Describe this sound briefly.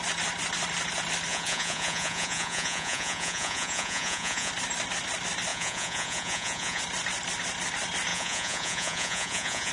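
Massey Ferguson 240 tractor's three-cylinder diesel running steadily while driving a chaff cutter through a shaft, with the cutter's mechanism turning.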